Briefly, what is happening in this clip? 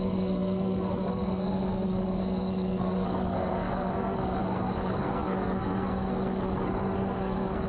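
Quadcopter's brushless motors and propellers buzzing steadily, picked up by its onboard camera.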